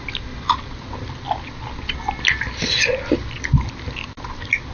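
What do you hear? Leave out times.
Close-miked chewing of rice and egg curry eaten by hand.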